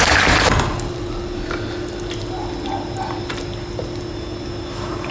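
Pepper sauce sizzling and bubbling around fish in a frying pan, cutting off about half a second in. Then a low steady hum with a few faint, soft wet drips as sauce is spooned onto a plate.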